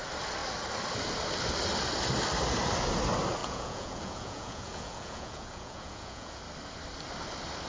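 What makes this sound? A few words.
ocean waves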